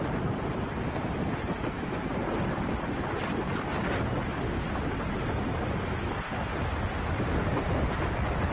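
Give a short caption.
Typhoon-force wind with heavy rain, hard gusts buffeting the microphone with a loud low rumble.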